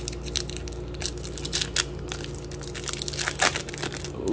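Foil wrapper of a Topps Chrome baseball card pack being torn open and crinkled by hand: irregular crackling and tearing.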